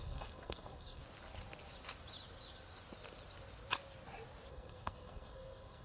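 Hand pruning shears snipping grapevine canes: several sharp snips about a second apart, the loudest about four seconds in. Birds chirp and insects buzz faintly behind.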